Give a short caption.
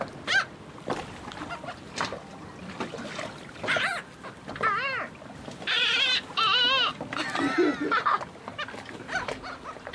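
A flock of gulls calling as they squabble over thrown food.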